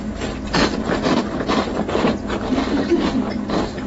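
Saltine crackers being bitten and chewed: a faint, irregular string of small crisp crunches.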